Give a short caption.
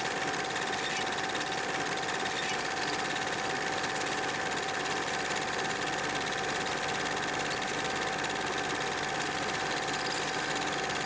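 Film projector running: a steady mechanical whirr with a constant mid-pitched hum.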